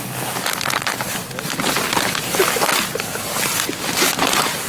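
Plastic groundbait packets being handled and laid down: crinkling and rustling, with sharper knocks about a second in and again about three seconds in.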